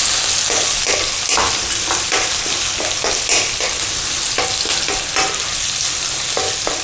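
Sliced onions and garlic sizzling in hot oil in a wok over above-medium heat, stirred with a wooden spatula that clicks and scrapes against the pan a few times a second at irregular intervals.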